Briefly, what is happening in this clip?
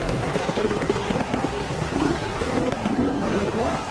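Enduro dirt bike engines revving up and down repeatedly as the bikes are ridden and pushed up a rocky creek bed.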